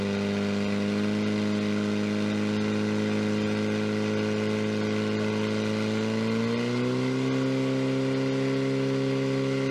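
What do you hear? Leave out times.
Portable fire-sport pump with an engine of up to 1500 cc running steadily at high revs while pumping water to the nozzles.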